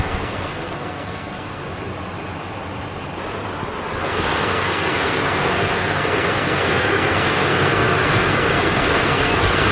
The sounds of the local bakery ventilator
Région de Bruxelles-Capitale - Brussels Hoofdstedelijk Gewest, België - Belgique - Belgien, European Union, 26 March 2013, ~15:00